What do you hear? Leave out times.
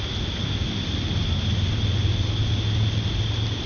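Steady outdoor evening ambience: an even hiss with a constant high-pitched whine and a low rumble underneath. No distinct chewing or splashing stands out.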